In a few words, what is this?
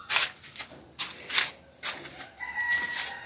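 rooster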